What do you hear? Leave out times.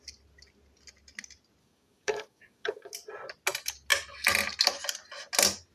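A small toy train wagon being taken apart by hand: plastic chassis pieces and wheelsets click, snap and clatter on a tabletop in irregular clicks.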